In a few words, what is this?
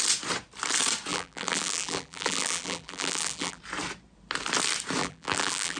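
slime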